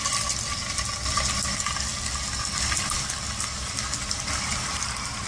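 Raw beef seekh kababs sizzling faintly in shallow hot oil in a frying pan, a soft steady hiss dotted with small crackles and pops.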